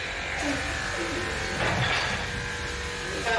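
A steady low buzzing hum, with faint voices in the background and a brief rustle about two seconds in.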